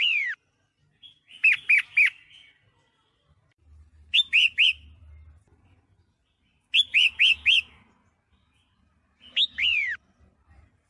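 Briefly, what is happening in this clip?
Red-whiskered bulbul calling, presented as a female in breeding condition calling for a male.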